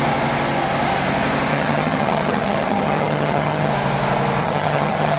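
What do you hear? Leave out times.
2010 Harley-Davidson Street Glide's air-cooled V-twin idling steadily through an aftermarket exhaust.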